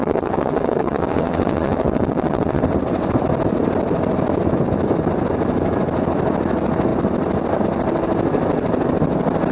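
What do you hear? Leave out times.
A small multirotor drone's motors and propellers running with a steady, dense hum, picked up by the drone's own onboard camera.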